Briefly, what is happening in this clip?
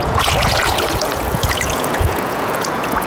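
Shallow water sloshing and trickling on a boat floor around a landed bluefin tuna.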